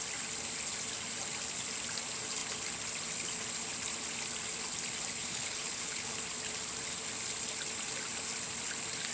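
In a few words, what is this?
ambient noise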